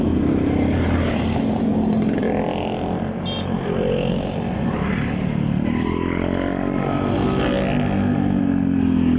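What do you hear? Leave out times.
A long line of motor scooters riding past one after another. Each engine note rises and falls in pitch as it goes by, with a few cars among them.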